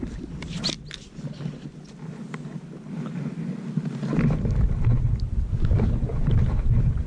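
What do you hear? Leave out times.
Wind buffeting the microphone in spells of deep rumble, over a steady outdoor hiss with scattered sharp clicks and rustles from handling a fishing rod and reel.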